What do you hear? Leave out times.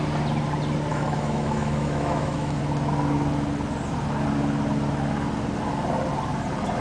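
Vehicle engine idling steadily, with birds chirping over it in quick, downward-sliding high notes.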